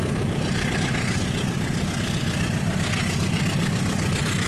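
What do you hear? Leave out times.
An Indonesian Railways diesel-electric locomotive hauling a passenger train approaches, its low engine and rolling rumble growing steadily louder.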